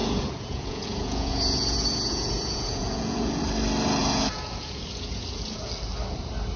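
Outdoor background noise with a steady low rumble. A steady hum and a high whine sound over it and cut off abruptly about four and a half seconds in.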